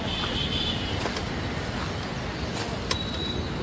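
Steady outdoor background noise with no clear source, a faint high squeal for about the first second, and a single short click about three seconds in.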